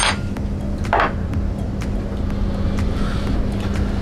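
Light kitchen clatter of tongs, plate and pan as grilled chicken pieces are plated, with two short scrapes about a quarter second and a second in. A steady low hum runs underneath.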